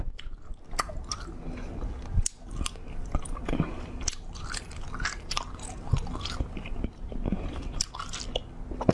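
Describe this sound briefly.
A person biting into and chewing a frozen jelly cube, with irregular sharp crunches and mouth sounds throughout.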